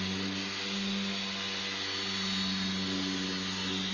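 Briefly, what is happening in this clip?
Electric car polisher running at speed six, its foam pad working polish into a car door's paint: a steady motor hum that wavers slightly in pitch a couple of times.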